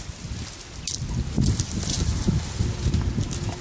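African elephant feeding on a shrub, its trunk tearing at the leafy branches: rustling and crackling of twigs and foliage, with two sharp cracks about one and a half seconds in, over a constant low rumbling noise.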